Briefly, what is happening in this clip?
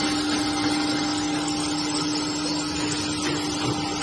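Fish-feed pellet making machine running under load with a steady motor hum over dense mechanical noise as it mixes feed mash and extrudes pellets.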